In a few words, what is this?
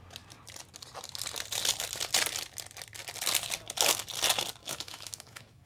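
foil wrapper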